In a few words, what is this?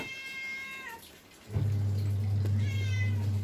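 cat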